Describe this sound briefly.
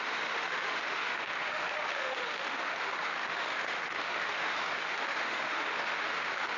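A large audience applauding steadily and densely in a long ovation.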